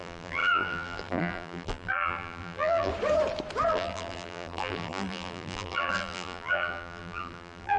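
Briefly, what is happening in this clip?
Hunting dogs barking and yipping, about a dozen short pitched calls at uneven intervals, some dropping in pitch. They sound faint next to the voices before and after.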